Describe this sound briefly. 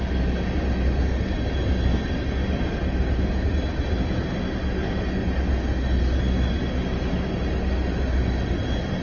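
Freight train of empty ethanol tank cars rolling past: a steady rumble of the steel wheels on the rails.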